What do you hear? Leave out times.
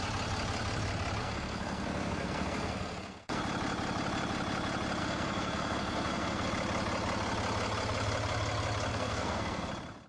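PACCAR PX-6 six-cylinder diesel truck engine idling steadily, in several short takes, each fading out and cutting straight back in.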